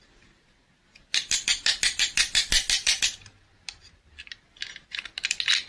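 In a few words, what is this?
clicking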